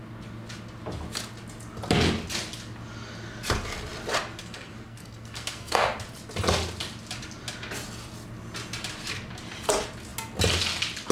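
Metal scraper scraping and knocking at the loose lime render around a window reveal: a string of short, sharp scrapes and knocks at irregular intervals, one every second or two, some trailing briefly.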